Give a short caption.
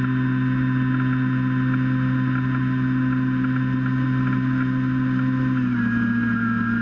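Skywalker X8 flying wing's motor and pusher propeller droning steadily in flight, picked up by its onboard camera, over a low rush of wind.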